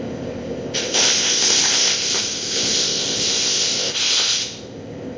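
Welding arc sizzling as a steel plate truss is welded to a Dana 44A axle tube. It starts about a second in, runs steadily for nearly four seconds, and stops abruptly.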